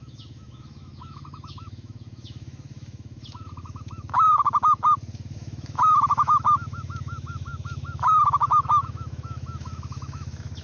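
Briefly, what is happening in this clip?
Zebra dove cooing.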